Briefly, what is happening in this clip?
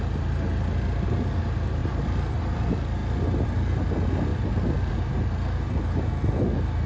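Can-Am Outlander 650 ATV's V-twin engine running steadily under way on a trail ride.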